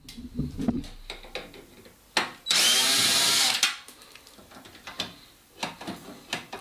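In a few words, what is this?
cordless drill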